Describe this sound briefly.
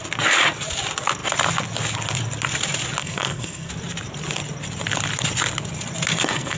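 Hands crumbling chunks of dry sand-cement into a plastic tub: irregular gritty crunching and crackling as the lumps break and the powder pours.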